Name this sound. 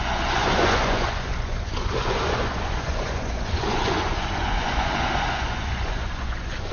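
ocean waves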